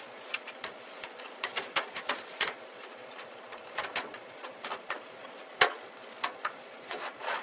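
Metal hard-drive cage on side rails being slid into a steel server case's drive bay: irregular scrapes, rattles and clicks of metal against metal, with a sharp knock about five and a half seconds in.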